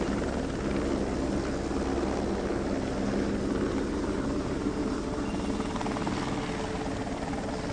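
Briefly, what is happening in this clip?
DJI quadcopter drone's propellers whirring in flight: a steady rotor hum whose pitch shifts now and then as it manoeuvres.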